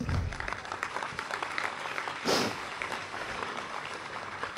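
Audience applauding, heard faintly, with a brief louder burst about two and a half seconds in.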